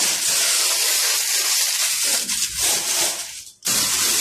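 Thin plastic shopping bags rustling and crinkling as a hand rummages through them for groceries. The noise breaks off briefly about four seconds in, then starts again.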